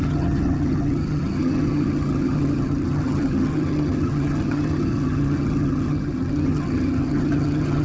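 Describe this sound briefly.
Adventure motorcycle engine running steadily as the bike is ridden along, with a deep, even drone.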